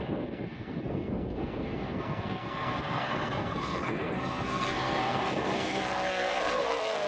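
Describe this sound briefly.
Two Trophy Truck off-road race trucks pass one after the other at high speed, each engine running hard and loud.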